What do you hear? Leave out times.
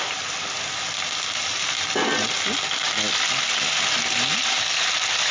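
Sliced onions and green chillies sizzling in hot oil in a nonstick pan.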